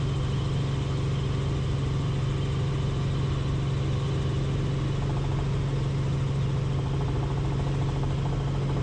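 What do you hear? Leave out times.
Helicopter in flight: the rotor and engine make a steady, loud drone with a strong low hum, unchanging throughout.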